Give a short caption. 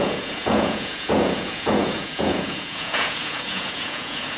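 HighTex 205-370 heavy-duty cylinder-arm, triple-feed sewing machine stitching thick webbing sling.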